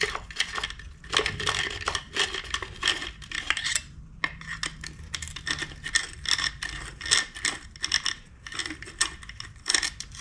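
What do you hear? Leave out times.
Hand screwdriver turning screws into a chainsaw's metal muffler: irregular small metallic clicks, clinks and scrapes as the muffler is fastened back onto the Husqvarna 455 Rancher.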